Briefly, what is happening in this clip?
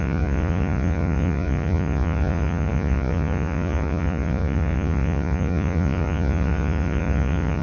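Wind buffeting the microphone of a camera mounted on a flying model airplane, with the plane's motor whining underneath at a pitch that wavers.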